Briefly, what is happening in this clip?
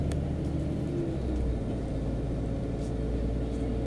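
City bus heard from inside the passenger cabin while driving: a deep engine and drivetrain rumble, with a whine that climbs and falls several times as the bus speeds up and slows.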